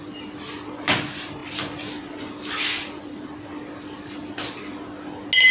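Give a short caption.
A few light knocks and a soft rustle.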